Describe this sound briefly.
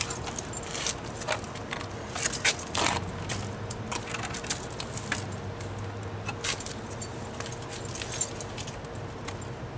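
Handling noise as an opened-up tabletop TV set is shifted back across pavement: scattered clicks, clinks and rattles with scuffing footsteps.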